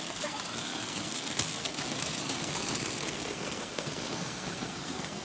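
Steady outdoor background noise, an even hiss-like haze with no distinct event.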